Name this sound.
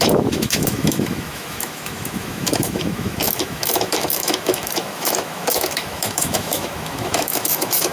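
ratchet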